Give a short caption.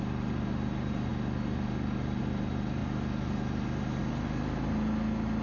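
Gator Tail GTR40XD surface-drive mud motor running at a steady cruising speed as the boat travels, with water rushing along the hull.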